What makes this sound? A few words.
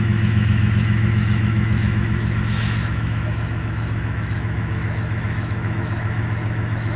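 locomotive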